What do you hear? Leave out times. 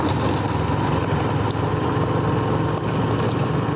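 Yamaha sport motorcycle's engine running steadily while riding, with heavy wind rushing over the microphone and the tyres on a rough gravel road.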